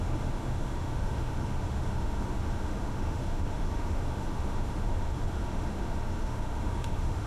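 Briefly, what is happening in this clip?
City transit bus cruising at highway speed, heard from on board: a steady low engine drone and road noise, with a few faint ticks.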